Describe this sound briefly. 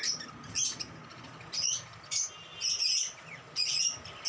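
Caged rose-ringed parakeets chirping.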